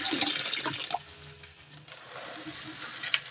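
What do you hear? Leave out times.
Running water pouring into a plastic basin full of yellow beans being washed, a steady gushing splash.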